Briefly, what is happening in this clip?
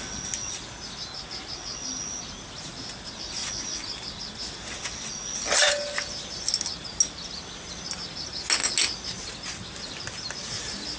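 Scattered metallic clinks and knocks from scooter engine parts and hand tools being handled on a concrete floor during disassembly.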